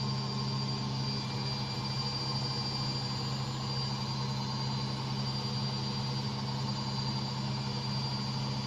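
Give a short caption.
Beko 6 kg front-loading washing machine in its final high-speed spin.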